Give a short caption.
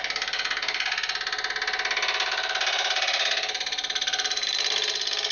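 A curved gooseneck hollowing tool cutting into a manzanita burl spinning on a wood lathe: a fast, finely pulsing scraping chatter.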